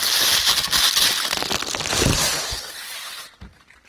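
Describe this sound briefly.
Thin plastic bag crinkling and rustling in bursts with short pauses as it is handled and pulled off a newly unboxed lamp.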